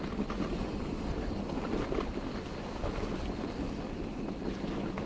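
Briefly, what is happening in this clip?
Electric mountain bike rolling over a leaf-covered forest trail: tyres crunching and rattling over leaves and stones, with wind on the microphone.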